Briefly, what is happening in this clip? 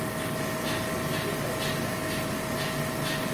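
Steady machine hum with several fixed tones.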